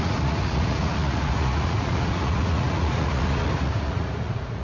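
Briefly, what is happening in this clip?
Garment thread-sucking machine running.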